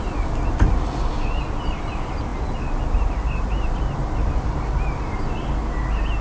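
A small bird twittering in short, high, quickly wavering phrases, over a steady low background rumble, with a single click about half a second in.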